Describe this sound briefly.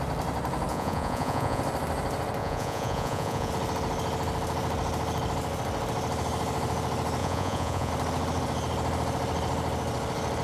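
Motor running steadily.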